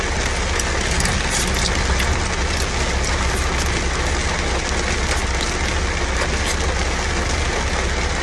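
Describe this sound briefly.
Steady low rumble and hiss of a car cabin, the sound of the car running while parked, with a few faint clicks of fries being handled and eaten.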